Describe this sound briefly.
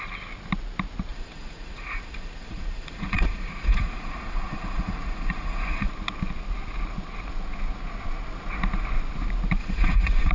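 Specialized Stumpjumper FSR full-suspension mountain bike descending a gravel trail: a steady rumble of tyres on loose gravel, with the bike rattling and knocking over bumps.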